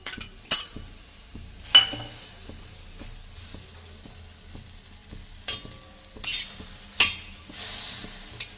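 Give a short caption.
Onion wedges dry-roasting on a hot flat metal pan with a faint sizzle, while a metal spatula scrapes and clacks against the pan as they are stirred.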